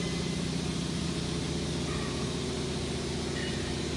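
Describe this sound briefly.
Automatic longitudinal seam butt welding machine welding a steel sheet, giving a steady hum with a hiss over it.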